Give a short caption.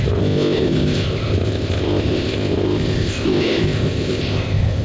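Dirt bike engine revving under load as the bike pushes through a river crossing, with water churning around the front wheel.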